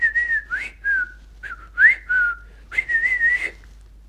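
A man whistling through pursed lips: a clear tone in four short phrases, some sliding up or down and the last one wavering. It imitates a whistle meant to call a bird.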